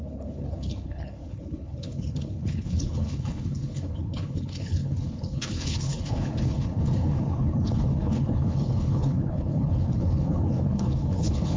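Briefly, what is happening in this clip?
Car cabin road noise.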